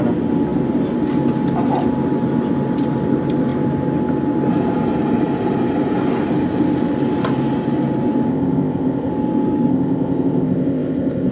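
Cabin noise of a Boeing 787-9 taxiing after landing: a steady low rumble of the engines and airflow. A thin steady hum stops near the end, and there are a few faint clicks.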